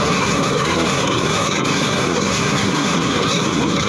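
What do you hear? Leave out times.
BCS 740 Power Safe two-wheel tractor running steadily, driving a 90 cm RollerBlade vegetation shredder through tall weeds.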